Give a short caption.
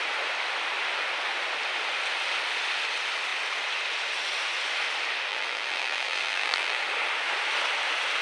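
Steady rushing noise of sea waves and wind, with no engine or voice in it.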